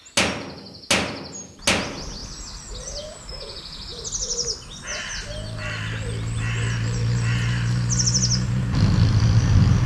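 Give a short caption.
Birds chirping.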